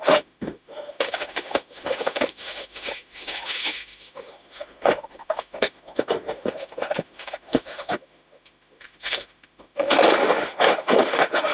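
A sealed box of Panini Phoenix football card packs being opened by hand: crinkling and tearing of the packaging for a few seconds, a single sharp knock about five seconds in as the box is set down, scattered ticks, and denser rustling of the wrapped packs being pulled out and stacked near the end.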